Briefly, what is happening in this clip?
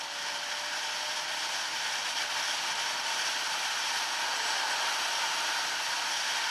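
Bajaj Pulsar NS200 motorcycle riding at speed.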